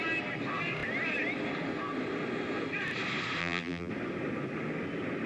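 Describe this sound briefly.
Soundtrack of news footage of a DC-10 crash landing, played through the hall's loudspeakers.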